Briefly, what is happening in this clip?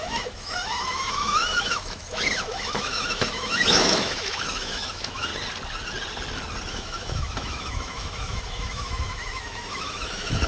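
Electric motor of an RC crawler truck whining as it drives over creek rocks, its pitch rising and falling with the throttle.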